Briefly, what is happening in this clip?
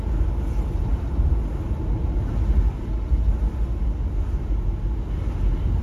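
Steady low rumble of road and engine noise heard inside the cabin of a car driving along a highway.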